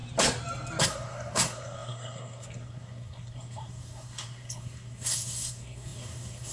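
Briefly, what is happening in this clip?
Hammer blows, about a dozen sharp strikes.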